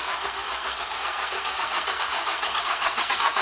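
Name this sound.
engine cranking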